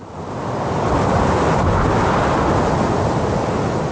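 A rushing noise like wind or surf swells up out of silence over about two seconds, then holds steady.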